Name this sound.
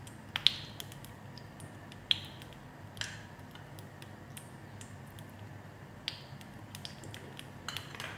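frying pan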